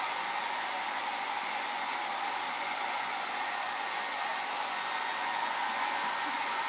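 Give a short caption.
Handheld hair dryer running steadily, a constant rushing hiss with no change in pitch or level.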